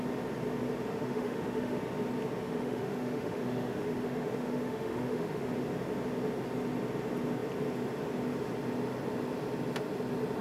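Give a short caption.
Cabin noise of a McDonnell Douglas MD-80 airliner in flight: a steady roar of the tail-mounted Pratt & Whitney JT8D turbofans and the airflow.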